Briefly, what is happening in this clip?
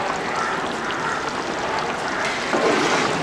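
Large pot of water at a rolling boil with basmati rice cooking in it: a steady bubbling.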